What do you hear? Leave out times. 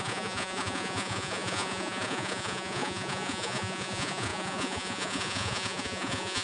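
A power tool running steadily under load.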